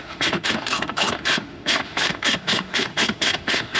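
Small ratchet, the Jeep's supplied hand tool, swung back and forth to back out a fastener holding a trim strip. Its pawl rasps in regular strokes, about four a second.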